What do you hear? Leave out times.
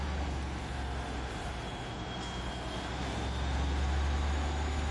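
Train standing at the platform with its engine running.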